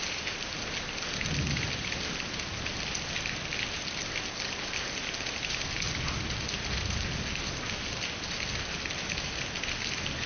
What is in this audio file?
Soundscapes > Nature
Recorded indoors near an open door, using a Razer Seiren X and a Macbook Pro.